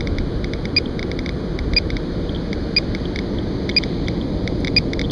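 GQ GMC-300E Geiger counter clicking rapidly and irregularly, with a louder tick about once a second. The dense clicking marks a high count rate of roughly 800 counts per minute over a radiation hot spot in the sand.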